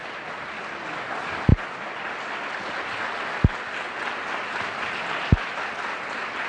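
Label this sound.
applause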